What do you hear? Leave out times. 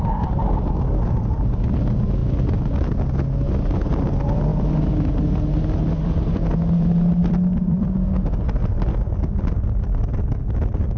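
Caterham Seven Academy race car's Ford 1.6 Sigma four-cylinder engine heard from the open cockpit, pulling hard out of a bend with its pitch rising.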